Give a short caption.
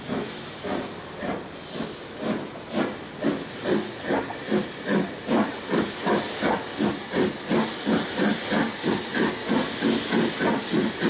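LNER K4 three-cylinder steam locomotive 'The Great Marquess' getting a train under way.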